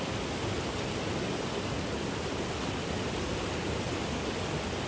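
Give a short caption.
Rain-swollen creek rushing over rapids: a steady, full rushing of water.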